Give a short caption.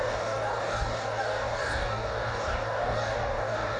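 F-35B Lightning II hovering in short-takeoff/vertical-landing mode, its F135 jet engine and lift fan making a steady jet roar with a rumbling low end.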